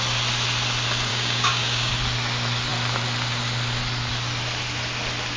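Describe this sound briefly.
Sliced New York strip steak sizzling on a hot oiled flat-top griddle, with sharp taps and scrapes of a metal spatula as the meat goes onto the griddle and is worked.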